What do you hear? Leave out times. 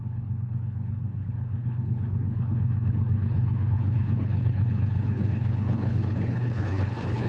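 A BNSF double-stack intermodal train led by GE ES44DC diesel locomotives approaches and passes.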